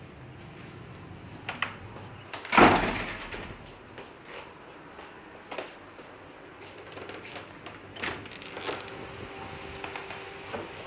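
A door being moved, with one loud short rush about two and a half seconds in, followed by scattered light knocks and clicks.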